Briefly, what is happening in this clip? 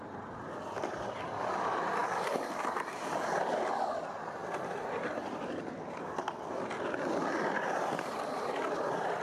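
Skateboard wheels rolling on the concrete of a skatepark bowl, a rough rumble that swells and fades again and again as the board carves up and down the walls.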